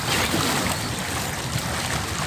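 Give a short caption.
Wind buffeting the microphone over small sea waves washing against shoreline rocks, a steady rumbling hiss with faint splashes.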